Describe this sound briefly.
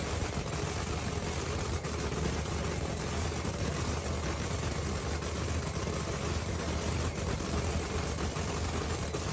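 Supercharged V8 drag-racing engine of a Pro275 Camaro running loud and steady with a busy, rattling idle.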